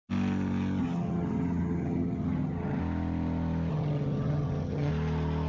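Motorcycle engine held at steady high revs during a burnout, a continuous loud drone. The sound drops out for a split second near the start.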